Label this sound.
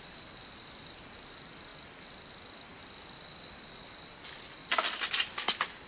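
insect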